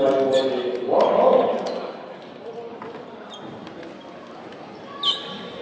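A basketball bouncing on the hardwood floor of a sports hall, a sharp knock every fraction of a second, under a man's raised voice at the start. There is a short loud burst of noise just over half a second in, and a brief high squeak about five seconds in.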